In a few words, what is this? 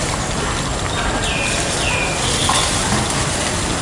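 monkey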